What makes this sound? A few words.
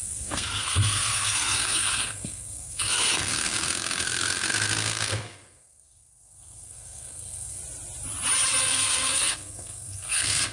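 cordless drill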